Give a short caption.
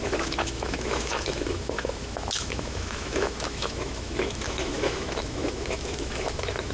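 A person chewing a mouthful of fried chicken sandwich with the mouth closed: soft, wet mouth sounds with a few sharp crunchy clicks scattered through.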